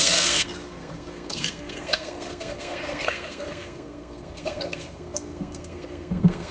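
Kitchen tap running into a ceramic coffee mug in a stainless steel sink, cut back about half a second in. A sponge then scrubs inside the mug with small knocks of the mug against the sink, and the water runs again near the end.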